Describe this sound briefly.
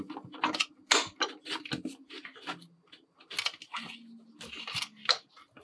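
Hands working a plastic cow-shaped toy, pressing soft pink putty through its mouth: irregular plastic clicks, taps and rubbing.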